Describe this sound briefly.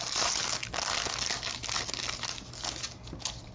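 A trading card pack being torn open by hand, its wrapper crinkling and tearing.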